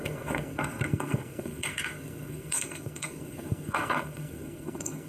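Light, irregular clicks and taps of a small metal spoon against a glass spice jar as ground black pepper is scooped, with one sharper click about four seconds in.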